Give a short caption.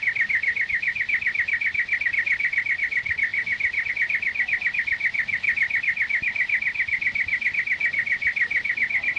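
European greenfinch (flurya) singing one long, fast, even trill that runs on unbroken for nearly half a minute.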